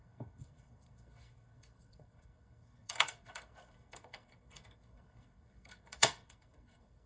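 Light metal clicks and taps of hand work on a computer case's PCI slot screw and bracket as the screw is taken out. A few sharper clicks stand out, the loudest near the end.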